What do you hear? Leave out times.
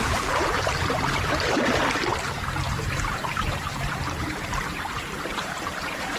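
Water trickling and flowing through a beaver dam, with irregular splashes and sloshes as sticks and debris are pulled out of it.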